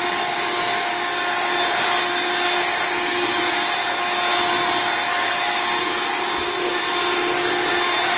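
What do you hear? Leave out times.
Dirt Devil Ultra handheld vacuum cleaner running with a steady whine.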